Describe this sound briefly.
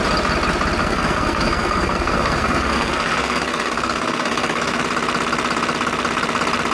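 New Holland 3630 tractor's three-cylinder diesel engine running at idle with a steady, fast clatter.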